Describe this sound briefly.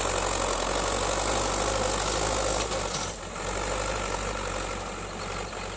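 Belarus 510 tractor's diesel engine pulling a trolley heaped with soil.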